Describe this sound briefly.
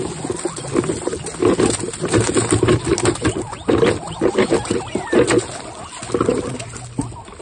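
Several guinea pigs chewing and crunching vegetables in hay.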